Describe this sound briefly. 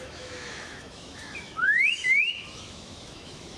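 Hill myna calling: a few short calls.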